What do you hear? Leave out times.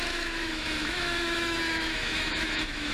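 Racing sidecar's engine heard onboard at high revs over a steady rushing hiss of wind at speed.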